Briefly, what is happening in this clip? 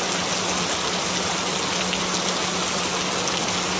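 Steady rainfall with a steady low tone held underneath it, a binaural-beat frequency mixed into the rain for headphone listening.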